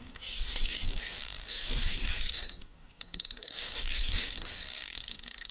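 Fishing reel working, a mechanical ratcheting click with a thin steady whine, and a fast run of clicks about three seconds in.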